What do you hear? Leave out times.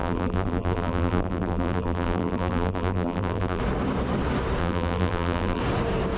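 Steady rush of wind on the microphone of a moving road bicycle.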